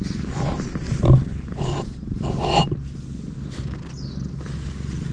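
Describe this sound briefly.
Stray cat purring steadily while its head is stroked.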